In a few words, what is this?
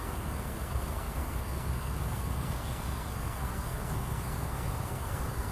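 insects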